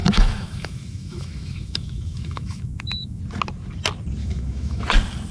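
Spinning reel and rod being handled while working a jerkbait: sharp clicks and knocks from the reel, the loudest a double knock near the start, over a low steady rumble. A brief high beep comes about three seconds in.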